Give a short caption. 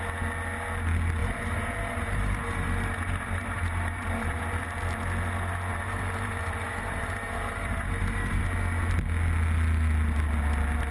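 Onboard sound of a classic racing sidecar outfit's engine running hard at speed on the circuit. It is held at high revs for long stretches and eases off and opens up again a few times.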